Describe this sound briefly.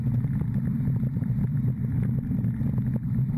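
An engine running steadily at a constant speed: a loud, unchanging low drone.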